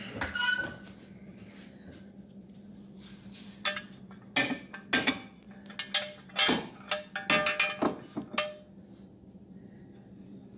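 A few squeaks near the start, typical of a floor jack being pumped to lift the car, then about eight sharp metallic clinks with a short ringing tone, spread over the middle of the clip, from metal tools or jack parts knocking together.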